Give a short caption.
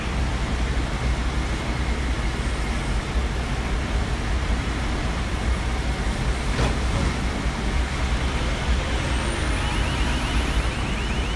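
Diesel-driven straddle carriers running with a steady low engine rumble.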